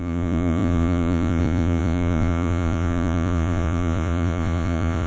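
Steady engine drone heard inside a patrol aircraft's cabin: a dense, even low rumble with a few faint, steady whining tones above it.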